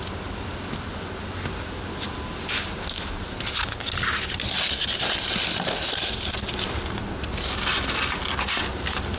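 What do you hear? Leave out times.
Light handling sounds of a stainless steel cake ring cutting and moving on sponge cake sheets and parchment paper: a few scattered clicks.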